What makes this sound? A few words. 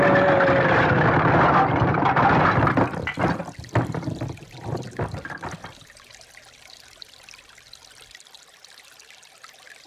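stream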